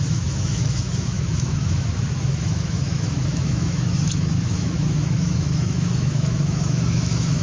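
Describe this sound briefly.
Steady low rumble of outdoor background noise, like distant road traffic, with no distinct event standing out.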